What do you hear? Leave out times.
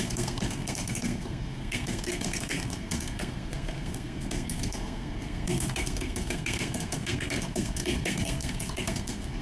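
Fast, continuous touch-typing on a Xiaomi Mi Pad 5 keyboard cover: a dense run of soft key clicks.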